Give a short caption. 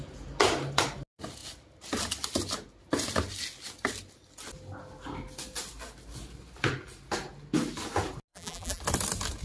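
Plastic cling film being pulled off its roll and stretched over a plastic basin, making irregular crinkling and crackling.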